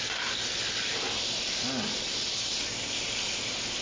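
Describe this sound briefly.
Ribeye steak and asparagus sizzling steadily in bacon grease and butter in a cast iron skillet, the steak's fat rendering off.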